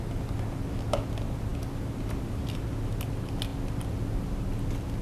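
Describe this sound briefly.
Scattered light clicks and taps, a dozen or so at irregular intervals, as a wooden snap mousetrap is handled and set on a tile floor, over a steady low hum.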